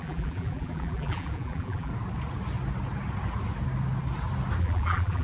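Steady, high-pitched drone of summer insects over a low rumble. Near the end come a few short sounds from dogs playing close by.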